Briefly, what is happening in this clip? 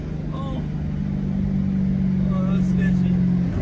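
Ford 6.0 Power Stroke V8 turbodiesel pulling hard under throttle, heard from inside the cab.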